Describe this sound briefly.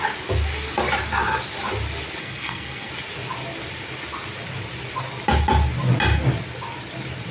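Spatula stirring and scraping dry-cooked spiced potatoes in a frying pan, with a light sizzle underneath.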